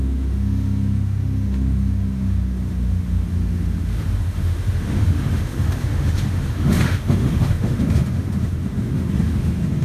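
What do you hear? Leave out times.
Inside the cabin of a Britten-Norman BN-2B Islander: the twin piston engines drone steadily on short final.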